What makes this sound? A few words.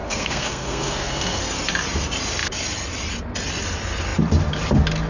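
spray paint can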